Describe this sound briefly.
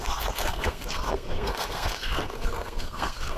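Close-miked crunching and chewing of mouthfuls of shaved ice dusted with matcha powder: a dense, steady run of crisp crackles.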